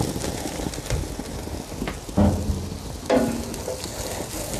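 Chopped savoy cabbage sizzling in hot bacon fat in a cast-iron Dutch oven as it is tipped in and stirred with a wooden spoon, with two louder knocks about two and a half and three and a half seconds in.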